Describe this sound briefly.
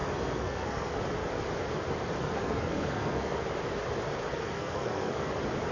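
Steady heavy rain of a thunderstorm, a continuous rushing hiss that swells slightly a couple of times.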